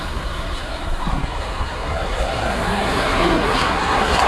cologne, merheim, hohensyburgstr, tram station and gate
Cologne, Germany